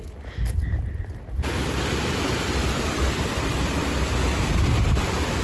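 Water rushing steadily over a small weir in a river channel, a continuous noise that starts abruptly about one and a half seconds in.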